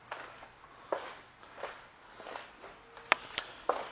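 Footsteps on a hard floor, about one step every three quarters of a second, with a few sharper clicks near the end.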